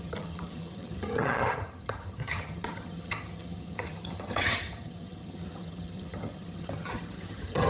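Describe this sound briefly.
Chef's knife chopping carrot on a wooden cutting board.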